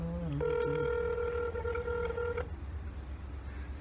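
Ringback tone of an outgoing phone call, heard through a smartphone's speaker. One steady ring about two seconds long starts about half a second in and then cuts off, as the call rings at the other end.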